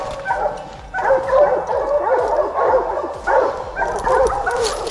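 Several hunting dogs barking and baying together without let-up: the chorus of bear dogs that have a bear treed.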